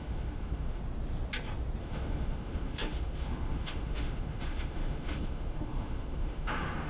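Irregular light clicks and taps of a hand working an air-conditioning hose fitting on a bulldozer's condenser, with a short rustle near the end.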